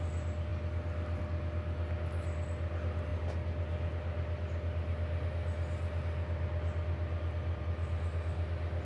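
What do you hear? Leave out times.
A steady, low machine hum with a fast, even throb and a faint steady whine above it.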